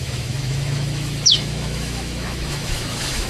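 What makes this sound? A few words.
bird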